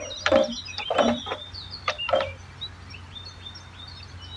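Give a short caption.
Small birds chirping and singing over a faint, steady outdoor background hum.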